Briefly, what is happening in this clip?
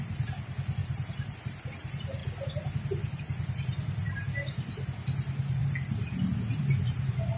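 Heavy rain falling on an umbrella and the wet street, a dense steady wash of drops.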